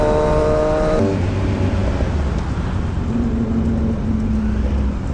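Kawasaki Z900's inline-four engine holding a steady note at cruising speed, which drops away abruptly about a second in as the throttle is closed. The bike then slows with wind and road rumble, and a faint low engine hum comes back a few seconds later.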